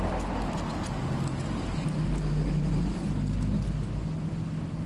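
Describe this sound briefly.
Steady low rumble of background road traffic, its engine tones shifting as vehicles pass.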